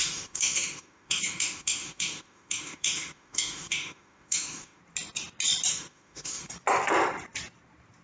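Two knives clicking and scraping against each other and the sides of a ceramic mixing bowl in quick strokes, about two a second, as cold butter is cut into a flour mixture for biscuits. The strokes stop near the end.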